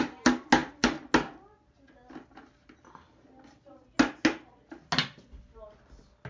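Plastic vacuum dust bin being knocked hard to shake out packed dirt: a quick run of five sharp knocks, then three more a few seconds later and one last one.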